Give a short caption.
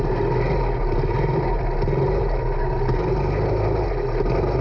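Racing kart engine running at low, fairly steady revs while the kart slows down to pit-lane pace, heard close up from an onboard camera.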